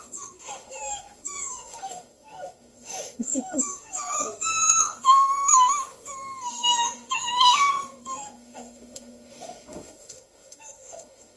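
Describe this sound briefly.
Several hound puppies whining and yelping as they play-fight over a blanket: many short, high, falling cries overlapping one another.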